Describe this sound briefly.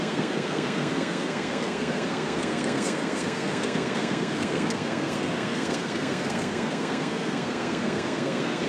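Fast mountain river rushing over rocks, a steady even rush of whitewater close by.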